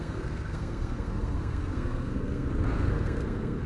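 Honda CB 250 Twister's single-cylinder engine running at low speed as the motorcycle slows, with wind buffeting the bare camera microphone.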